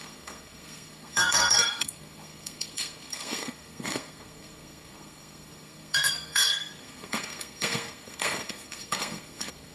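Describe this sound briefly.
Kitchen prep sounds: a series of knocks and clatters of dishes and utensils on a counter.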